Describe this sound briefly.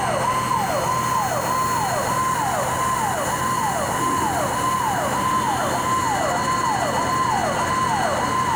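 Fire engine siren sounding without a break in a fast repeating cycle.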